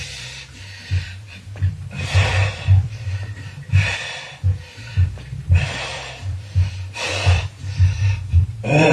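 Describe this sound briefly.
A man breathing hard while pressing dumbbells.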